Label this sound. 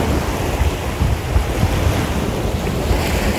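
sea waves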